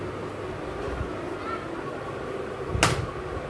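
Steady room noise with a soft low thump about a second in, then a single sharp knock about three seconds in.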